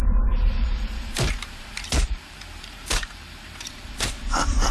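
A deep low rumble with sharp knocks about once a second, then a fast run of clicks near the end.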